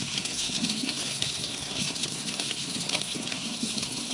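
Hot water running steadily from a kitchen faucet and splashing onto a small metal thermal regulator in a stainless-steel sink.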